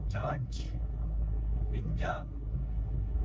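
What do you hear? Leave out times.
Steady low rumble of a car's engine and tyres heard from inside the cabin while driving, with a man's voice over it.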